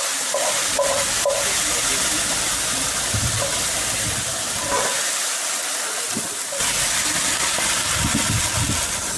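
Hot frying pans sizzling with a steady hiss as ground beef and then pan-grilled Brussels sprouts are tipped out, with a few knocks of a wooden spoon against the pan near the start. The sizzle grows louder about six and a half seconds in and fades away near the end.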